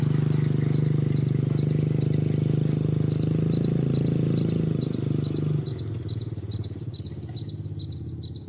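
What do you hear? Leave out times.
Quad bike (ATV) engine running steadily as it rides along.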